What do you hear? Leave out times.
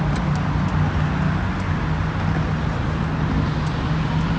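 Kawasaki ZX-6R inline-four sport-bike engine idling.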